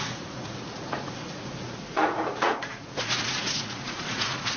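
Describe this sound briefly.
Sheets of baking paper crinkling and rustling as they are folded and pressed into a metal sheet pan, in irregular crackly bursts over a low steady hum.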